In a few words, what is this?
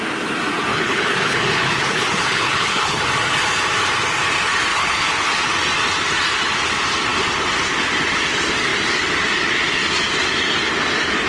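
train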